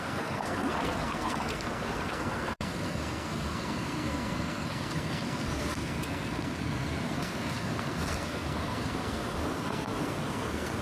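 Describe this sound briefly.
Shallow stream water trickling, with irregular splashes and sloshes from bare feet wading through it.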